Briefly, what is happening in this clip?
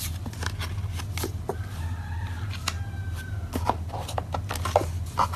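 Cardboard packaging and paper inserts being handled during an unboxing: scattered rustles, slides and light taps of box and paper, over a steady low hum.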